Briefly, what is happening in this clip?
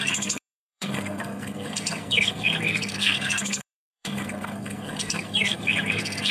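A flock of budgerigars chirping and chattering, with quick squawks and warbles over a steady low hum.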